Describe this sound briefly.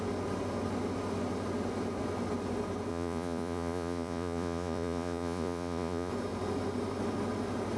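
Diamond DA40 NG's Austro AE300 turbodiesel engine and propeller running at a steady setting in flight, heard inside the cockpit as a constant drone with several steady tones over a rush of air.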